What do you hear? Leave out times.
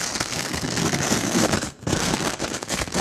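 Plastic packaging crinkling and crumpling as it is handled and pulled off a laptop power cord.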